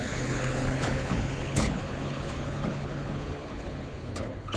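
A vehicle engine running steadily, its low hum fading in the last second or so, with a sharp knock about two seconds in and two lighter knocks near the end from things handled in the back of a pickup truck.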